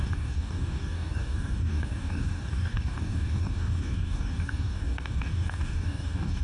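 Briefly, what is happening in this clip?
Steady low rumble of road and engine noise from a car driving on a snowy road, heard inside the cabin, with scattered light clicks and ticks.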